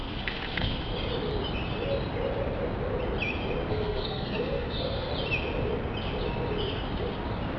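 Wild songbirds singing in woodland: short, repeated phrases of high notes, thickest in the second half, with a softer, lower wavering call beneath, over the trail camera's steady background hiss.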